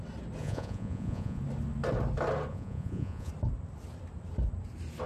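Tools knocking and scraping against the underside of a car: a sharp knock with a short scrape about two seconds in, then two more knocks a second or so apart.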